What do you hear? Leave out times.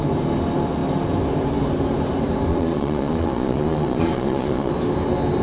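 Bombardier Flexity Outlook C low-floor tram running, heard from on board.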